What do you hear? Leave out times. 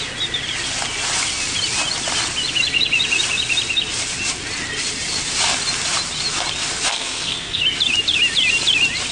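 Small birds chirping and twittering in short repeated phrases over a steady outdoor hiss, with scattered soft clicks and rustles.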